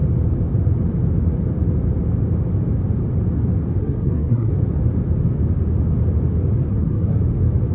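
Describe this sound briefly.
Steady low roar inside the passenger cabin of an Airbus A321: engine and airflow noise.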